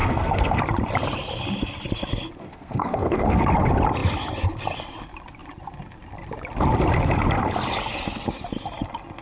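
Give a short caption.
Underwater breathing through a diver's regulator on surface-supplied air from a compressor hose.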